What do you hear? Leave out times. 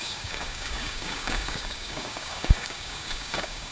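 Handling of a heavy oilskin coat and its liner: faint rustling of the fabric with a few scattered sharp clicks and knocks.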